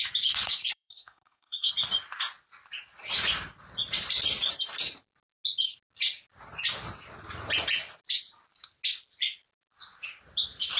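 European goldfinches chirping and twittering faintly in short, scattered bursts with brief gaps.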